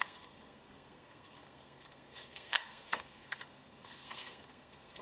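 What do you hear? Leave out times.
Pages of a paper booklet being turned and handled by hand: paper rustling in irregular bursts, with a few sharper snaps as pages flip over.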